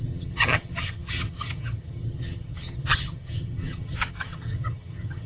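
Knife blade cutting through the fleshy bracket of a resinous polypore (Ischnoderma resinosum): a run of short, irregular squeaky scraping strokes, several a second.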